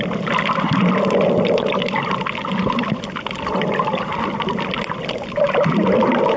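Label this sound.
water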